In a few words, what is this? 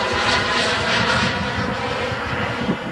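model jet turbine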